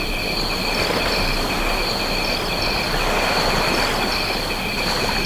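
Steady high chirring of crickets, faint and continuous, over quiet room tone.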